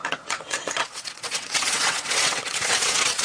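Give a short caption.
Clear plastic shrink-wrap on a magazine crinkling and tearing as it is slit with a small knife and pulled off.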